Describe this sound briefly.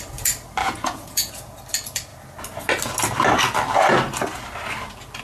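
Scissors snipping through a thin cardboard box: a series of short, crisp cuts spread apart.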